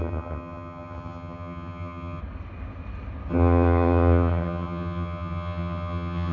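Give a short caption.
A diesel freight train passes close by.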